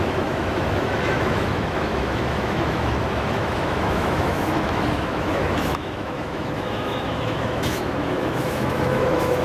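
Steady city street traffic noise: a continuous rumble of passing vehicles.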